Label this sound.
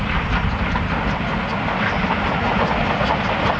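steam train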